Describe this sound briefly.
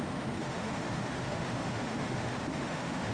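Mountain stream running full the day after a rain shower, rushing and splashing over rocks in small cascades: a steady rush of water.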